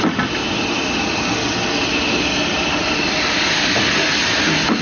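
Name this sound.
steam train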